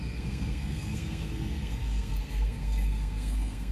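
A coin scratching the coating off a paper scratch card, over a steady low rumble.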